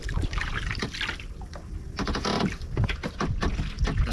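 Small waves lapping and slapping against the hull of an outrigger banca, with scattered light knocks and ticks and a low wind rumble on the microphone.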